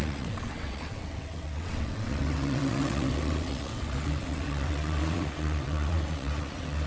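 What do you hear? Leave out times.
City street traffic: motor vehicle engines running and passing over a steady low rumble, with engine pitch rising and falling several times.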